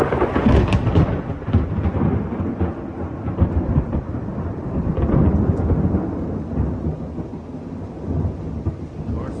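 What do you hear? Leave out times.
Thunder rumbling deeply through a rainstorm.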